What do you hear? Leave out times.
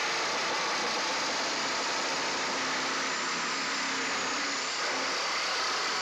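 Skil reciprocating saw fitted with a wood-cutting blade, sawing through a car's metal roof pillar with a loud, steady rasp.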